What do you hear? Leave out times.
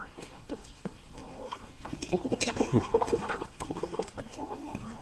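A flock of hens clucking continuously, many short calls overlapping.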